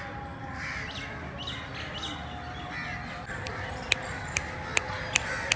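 Crows cawing in the background, with a few short high chirps. About three and a half seconds in come five sharp clicks in quick succession, the loudest sounds.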